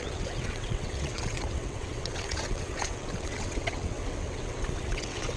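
Steady low rumble of wind buffeting the microphone over moving tailwater below a dam, with a few faint clicks.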